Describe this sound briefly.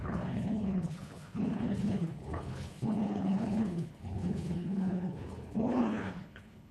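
Dogs growling at play while they tug on a plush toy.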